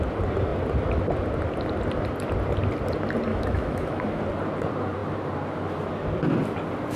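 Steady rushing background noise, with a few faint clicks and a short knock about six and a half seconds in.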